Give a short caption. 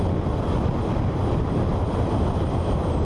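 Honda CR-X driven at speed on a track, heard from a camera mounted outside the car: steady, loud wind noise on the microphone with the engine and tyres running underneath.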